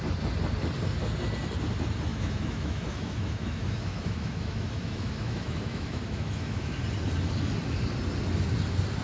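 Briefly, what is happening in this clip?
Double-stack intermodal container cars of a CN freight train rolling past.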